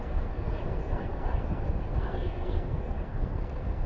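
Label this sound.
motorcycle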